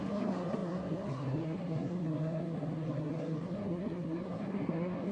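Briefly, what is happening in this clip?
Several racing engines running hard together, their overlapping notes shifting up and down in pitch.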